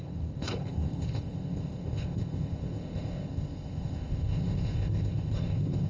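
A steady low engine or motor drone that swells louder in the second half, with one sharp knock about half a second in.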